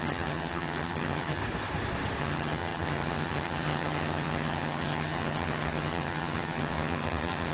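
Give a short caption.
Fire engine running steadily while pumping water from a hydrant, an even engine drone.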